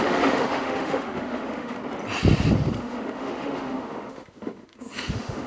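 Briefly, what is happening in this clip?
A push lawnmower being wheeled along.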